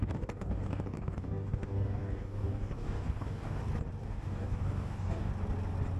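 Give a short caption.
Car driving at speed, its engine hum and road noise heavily buffeted by wind on the microphone.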